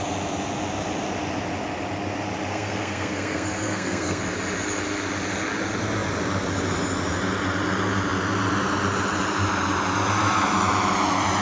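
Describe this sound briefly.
Propellers of a manned multirotor hoverboard droning steadily.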